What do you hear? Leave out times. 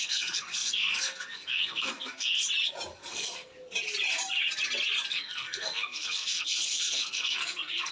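A group of birds chattering and squawking: a dense, unbroken mass of quick high-pitched calls, with a few harsher squawks mixed in.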